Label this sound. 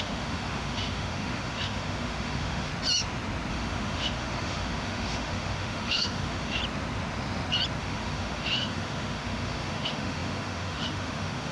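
animal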